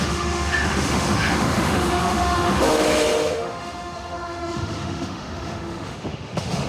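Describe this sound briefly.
BNSF freight diesel locomotive's air horn sounds a short blast.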